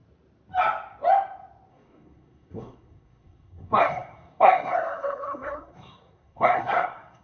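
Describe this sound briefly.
Lhasa Apso puppy yapping.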